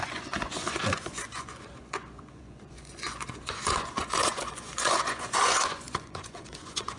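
Cardboard carton of a frozen meal being ripped open along its tear strip: a sharp click at the start, then several bursts of tearing paperboard between about two and a half and six and a half seconds in. The strip tears only partway across.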